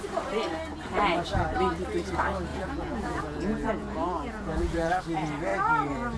Zugfahrt von Camogli nach Sestri Levante. Lebhafte Diskussionen der Zugreisenden. Tunnelgeräusche und Durchsage 'nächster Halt: Rapallo' (natürlich auf italienisch...)